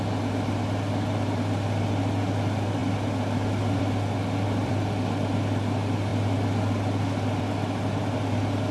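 Steady low background hum with a faint even hiss, unchanging throughout.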